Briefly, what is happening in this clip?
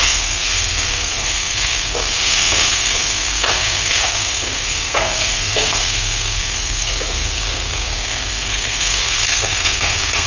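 Food sizzling in a wok on a gas stove while a spatula stirs and scrapes the pan, with small knocks.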